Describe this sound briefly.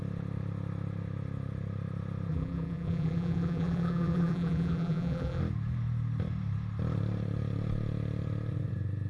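Lexmoto Falcon 125 motorcycle's 125cc engine running through a Lextek XP8C aftermarket exhaust, heard from on the bike while riding. The engine note rises under acceleration, drops away at each gear change or throttle lift, and picks up again lower, several times over.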